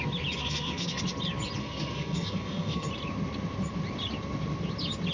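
Many small birds chirping continuously in quick, overlapping high chirps, with a faint steady high tone beneath.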